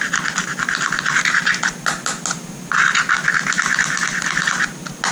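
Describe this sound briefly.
Fingernails scratching and crumbling pressed eyeshadow out of its compact: three runs of rapid, fine scratching.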